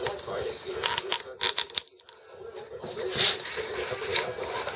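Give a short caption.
Hands handling a plastic action figure and its packaging: scattered light clicks and crinkles.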